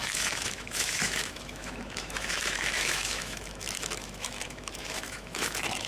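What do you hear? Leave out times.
Plastic packaging, bubble wrap and a clear plastic bag, crinkling and rustling as it is handled and unwrapped. The sound comes in irregular bursts of crackle with a few brief lulls.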